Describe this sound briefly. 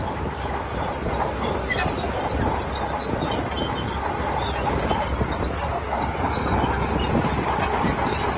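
Shantui crawler bulldozer working stone.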